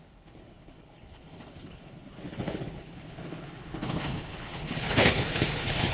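Dry banana leaves rustling and crackling as they are pushed and handled, quiet at first and growing louder from about halfway, with a run of sharp crackles near the end.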